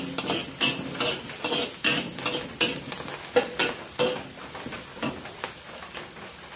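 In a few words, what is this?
stir-frying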